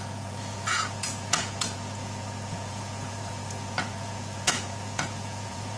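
A cooking utensil scraping and knocking against a frying pan at uneven intervals as ground spices are stirred into fried onions, over a steady low hum.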